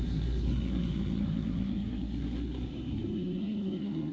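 Porsche 718 Cayman GT4's flat-six engine pulling away at low speed, its revs climbing slowly. The sound drops off near the end as the car moves away.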